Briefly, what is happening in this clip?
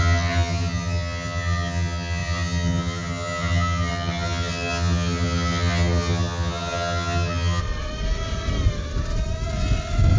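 Eachine Racer 130 mini racing quadcopter's brushless motors and propellers whining, the pitch rising and falling as the throttle changes.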